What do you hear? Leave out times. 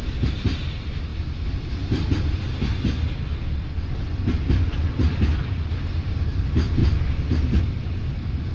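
Freight train passing close by.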